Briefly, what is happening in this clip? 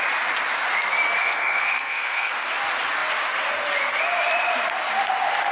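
Audience applauding, with cheering voices over the clapping.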